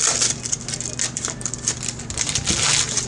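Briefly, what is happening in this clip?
Foil trading-card pack wrappers crinkling and rustling as they are handled, a dense run of sharp crackles.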